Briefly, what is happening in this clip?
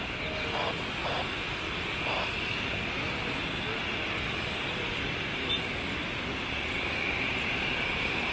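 Twin jet engines of an Airbus A320-family airliner at takeoff power through the takeoff roll and liftoff.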